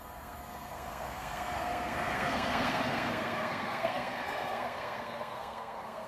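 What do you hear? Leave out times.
A train passing on the tracks.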